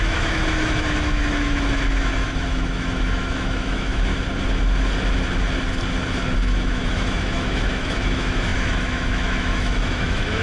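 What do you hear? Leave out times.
Snowmobile engine running at speed.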